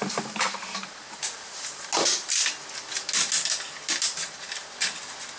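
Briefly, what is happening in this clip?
Irregular clicks, taps and knocks of plastic laptop casing parts and a screwdriver being handled as a Dell Inspiron 1545 is taken apart, with a few sharper knocks in among lighter clatter.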